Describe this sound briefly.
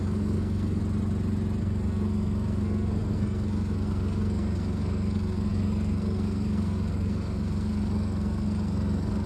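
Boat motor running steadily at an even pitch.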